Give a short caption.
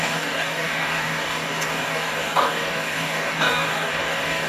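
Engine idling steadily, the machine whose lifting strap holds the pole.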